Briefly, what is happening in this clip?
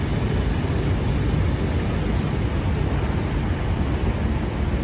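Steady city road traffic: a continuous low rumble of cars running on a busy multi-lane street.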